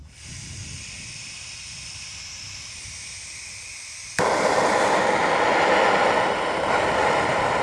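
Handheld torch on a blue Bernzomatic propane cylinder. Gas hisses faintly from the opened valve, then a little over four seconds in the igniter clicks and the flame lights, burning with a much louder steady hiss.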